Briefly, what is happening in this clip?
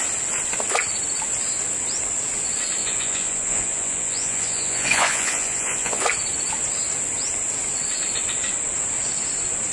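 Insects droning steadily at a single high pitch.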